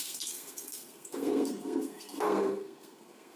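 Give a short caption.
Water splattering onto a tiled bathroom floor as it is wrung by hand out of a soaked cat's fur, coming in uneven gushes.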